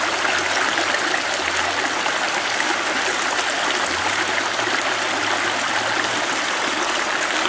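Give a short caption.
Small rocky forest creek running shallow over stones, a steady rush and trickle of water.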